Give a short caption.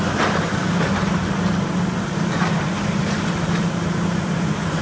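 A demolition excavator's diesel engine runs steadily.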